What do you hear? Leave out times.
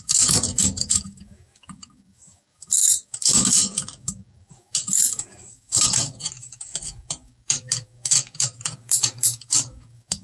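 Hand wrench working the blower motor's mounting-bracket bolt loose: bursts of rapid metallic clicks, with short pauses between the bursts.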